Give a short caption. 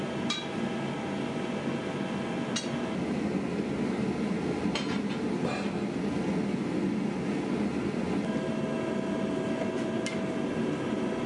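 Hand hammer striking a red-hot steel sword blade on an anvil.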